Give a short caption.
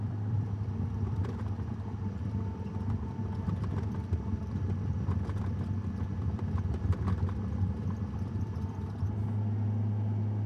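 An engine running steadily with a low hum.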